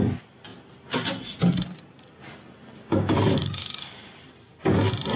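Wooden boards being handled in a fibreglass boat hull, knocking and scraping against each other and the hull in several separate bursts, with the longest and loudest scrape near the end.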